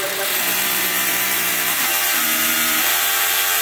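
Cordless hammer drill boring into a wall, running steadily under load, with its motor tone shifting slightly about halfway through.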